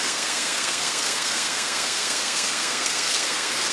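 A steady, even hiss at low level with no distinct events, in a pause between spoken phrases.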